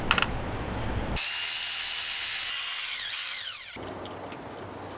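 A small metal bolt clinks once as it is set down on a metal parts tray. Then a power tool whirs with a steady high pitch for about two and a half seconds, its pitch falling away as it stops.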